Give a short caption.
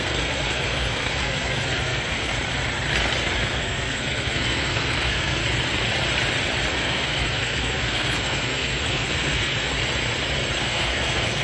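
Steady outdoor background noise: a low rumble with an even hiss above it, without any distinct calls or knocks.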